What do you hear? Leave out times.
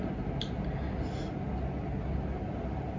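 Sips and slurps of hot green tea from a cup.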